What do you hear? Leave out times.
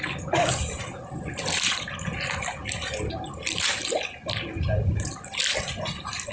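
Small sea waves lapping and splashing against a concrete pier wall, in faint irregular splashes.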